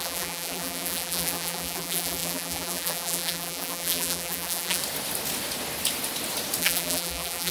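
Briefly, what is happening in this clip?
Steady rain falling on trees and wet ground: an even hiss with many single drops landing close by as sharp ticks.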